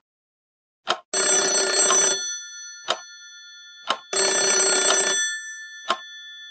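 A telephone bell ringing in three rings, each about a second long and three seconds apart, the last starting near the end. Under the rings, a sharp tick about once a second, like a clock.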